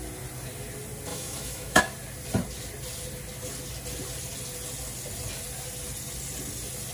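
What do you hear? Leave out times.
Dishes being washed by hand at a stainless-steel sink with the tap running.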